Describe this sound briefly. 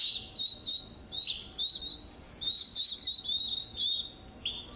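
Northern cardinal nestlings begging at the nest: rapid runs of short, high cheeps, repeated throughout.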